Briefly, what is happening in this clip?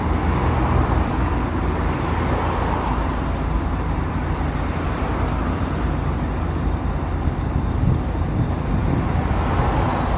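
Steady outdoor background noise of road traffic, swelling a few times as vehicles go by, over a low rumble of wind on the microphone.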